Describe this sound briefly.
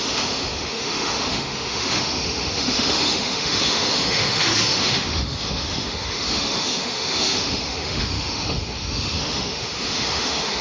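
JR Freight EF210 electric locomotive hauling a container freight train through at speed.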